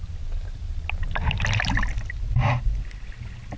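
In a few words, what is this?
water splash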